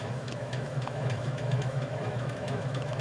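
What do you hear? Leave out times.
Antique Bernina KL 117 zig-zag sewing machine running on its electric motor, worked by the foot pedal: a steady motor hum with rapid ticking from the mechanism.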